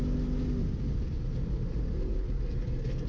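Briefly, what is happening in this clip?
V8 sports car engine being driven hard on a race track, its pitch climbing under acceleration and dropping at gear changes and lifts, over and over.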